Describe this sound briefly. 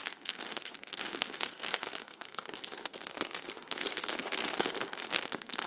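Clear plastic bag of McVitie's Cheese Savouries crackers crinkling steadily as a hand squeezes and handles it, with the small crackers shifting inside.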